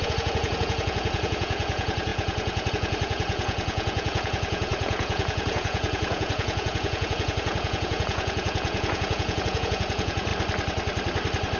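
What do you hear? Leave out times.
Yamaha Delight 125 scooter's 125 cc single-cylinder four-stroke engine idling steadily.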